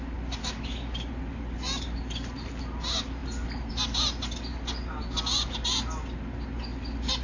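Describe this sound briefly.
A young hand-fed finch chirping in short, high calls at irregular intervals over a steady low hum.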